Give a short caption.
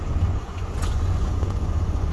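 A 2022 Ram 2500's 6.7-litre Cummins turbo-diesel straight-six idling steadily, heard through the open driver's door.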